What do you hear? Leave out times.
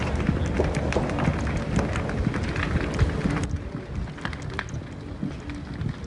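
Crackling and rushing noise of a wildfire burning in wind, dotted with many small sharp crackles.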